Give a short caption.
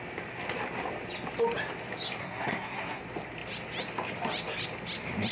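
German Shepherd puppies eating dry food from plastic bowls: faint, irregular crunching and clicking.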